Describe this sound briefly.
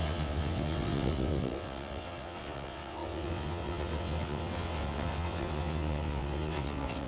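Heavy diesel engine of an earthmoving machine running steadily, its revs dropping and picking up again several times.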